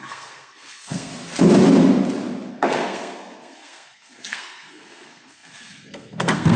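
A few heavy thuds, each ringing on for a second or so. The loudest comes about a second in, a smaller one about two and a half seconds in, and another loud one near the end.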